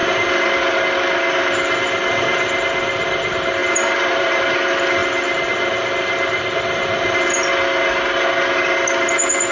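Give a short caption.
Milling machine spindle running steadily while a drill bit cuts into a phenolic handle.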